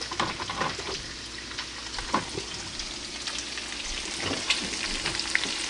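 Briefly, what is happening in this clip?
Bacon and chunks of duck breast sizzling and crackling in bacon grease in a frying pan.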